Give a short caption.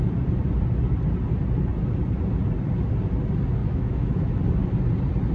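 Car driving on the road: a steady low rumble of road and engine noise.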